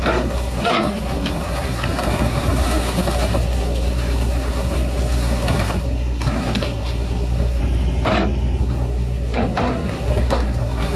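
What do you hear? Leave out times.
John Deere excavator's diesel engine running steadily while the machine tears and crushes a motorhome's body. Repeated sharp crunches and clatters of breaking wood panelling and sheet metal come throughout.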